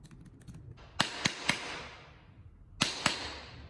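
Hammer blows: three quick, sharp strikes about a second in and two more near the end, each trailing off over about a second.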